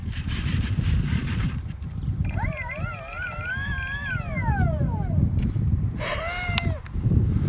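Wind rumbling on the microphone, with a long wavering, howl-like call that slides downward about two and a half seconds in and a shorter rising-and-falling call near the end.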